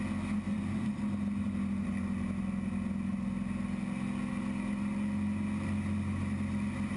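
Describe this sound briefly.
Zlin light aircraft's piston engine and propeller running steadily in flight, heard loud inside the closed cockpit as one continuous drone.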